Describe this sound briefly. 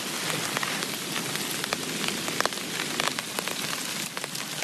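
Heavy rain falling on a tent: a steady hiss dotted with many sharp taps of single drops hitting.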